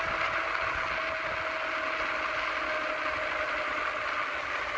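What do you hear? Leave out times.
Steady rushing roar of wheels rolling fast on asphalt, mixed with wind, on a downhill run. A faint whine under it slowly falls in pitch.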